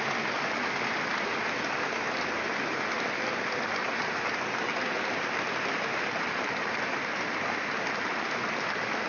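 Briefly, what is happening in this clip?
Large stadium crowd applauding steadily, a dense wash of clapping.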